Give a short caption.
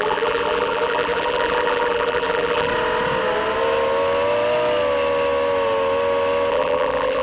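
Electric motors and propellers of an FPV drone whining steadily in flight, picked up by its onboard camera, the pitch wavering gently up and down with throttle.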